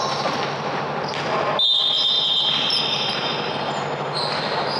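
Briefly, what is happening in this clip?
Basketball game in play: ball bouncing and repeated short, high-pitched sneaker squeaks on the court over a steady hum and faint player voices.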